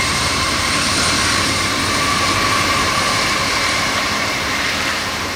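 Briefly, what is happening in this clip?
Double-stack intermodal freight train rolling by on jointed track, its wheels ringing with squeal tones that slowly drop in pitch.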